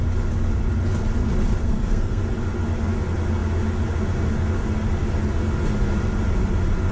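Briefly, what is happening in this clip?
Bus engine and road noise heard inside the cabin of a moving double-decker: a steady low drone, with the engine note rising and dropping a few times as it pulls away and changes gear.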